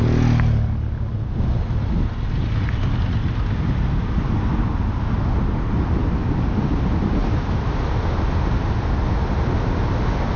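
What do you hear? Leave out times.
Steady tyre and wind noise of a car driving on a mountain road.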